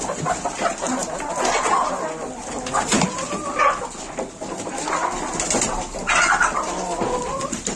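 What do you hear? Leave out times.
Chickens clucking on and off.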